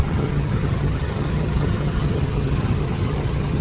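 Steady low hum of a motor vehicle running, with an even background rumble.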